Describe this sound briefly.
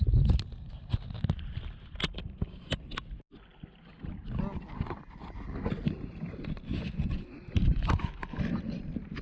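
Many sharp knocks and clatter over a gusting low rumble of wind on the microphone.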